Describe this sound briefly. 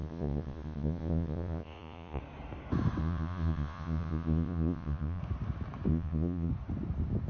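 Wind buffeting the microphone: a loud, gusty rumble.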